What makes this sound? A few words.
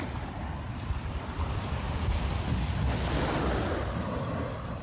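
ocean waves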